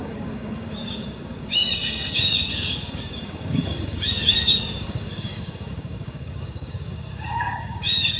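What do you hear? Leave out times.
High-pitched animal chirping calls: three loud bursts of quickly repeated short notes, with a few fainter single chirps between them.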